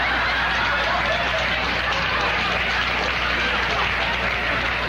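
Studio audience laughing, a loud, steady wave of crowd laughter with no break.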